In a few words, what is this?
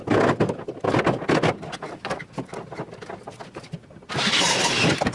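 angle grinder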